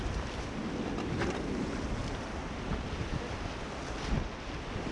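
Whitewater river rapids rushing steadily around an inflatable raft, with wind buffeting the microphone in low gusts.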